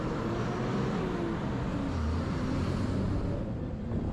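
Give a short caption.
Diesel freight train working.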